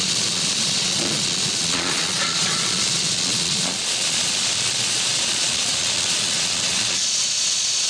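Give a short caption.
Automatic air-pressure sanding machine for aluminium scuba cylinders running.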